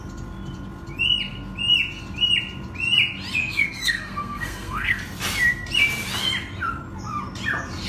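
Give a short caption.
Caged samyong songbird singing hard.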